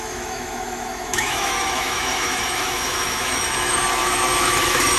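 KitchenAid stand mixer motor running, its beater mixing thick muffin batter in the steel bowl. The sound jumps up sharply about a second in, a steady motor hum with a high whine, and grows louder a couple of seconds later.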